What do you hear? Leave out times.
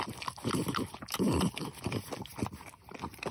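XL Bully mother licking her newborn puppies clean.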